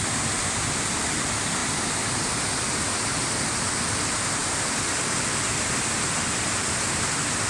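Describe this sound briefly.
Mountain stream cascading over boulders in small waterfalls: a steady, even rush of water.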